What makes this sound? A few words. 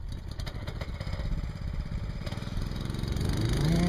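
vibracorer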